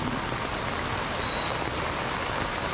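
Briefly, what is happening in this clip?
Torrential rain pouring onto a wet paved street, a steady, even hiss of falling and splashing drops.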